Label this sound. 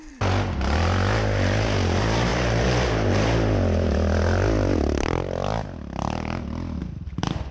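ATV engine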